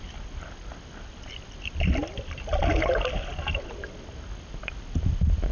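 A hooked trout splashing at the surface, heard from underwater: muffled low thumps, with a burst of splashing and bubbling from about one and a half to three seconds in.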